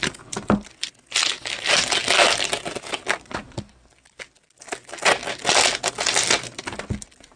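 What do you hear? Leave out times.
Plastic-foil wrappers of Prizm football card packs being torn open and crinkled, one pack after another.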